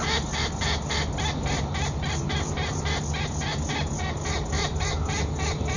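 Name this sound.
cicadas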